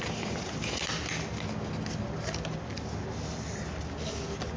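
Sheet of origami paper being folded and creased by hand: scattered crackles and rustles, with a few sharper crinkles about a second in.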